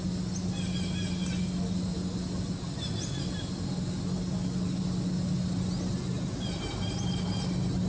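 A steady low hum runs throughout, with a few short high chirps about a half, one and a half, two and a half and six and a half seconds in.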